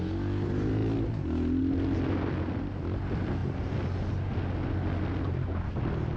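Stock Honda CRF110F's small four-stroke single-cylinder engine being ridden hard. Its pitch climbs, drops at a gear change and climbs again in the first two seconds, then the note blurs into rougher noise.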